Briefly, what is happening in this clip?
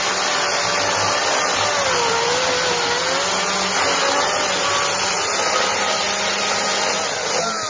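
Husqvarna Power Axe 350i battery chainsaw cutting through a log on its super mode: a steady electric motor whine with the chain rasping through wood.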